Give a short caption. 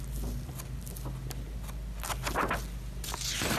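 Paper rustling as the pages of an old hardback book are turned.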